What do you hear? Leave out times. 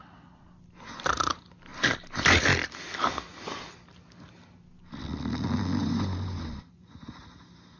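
Loud snoring.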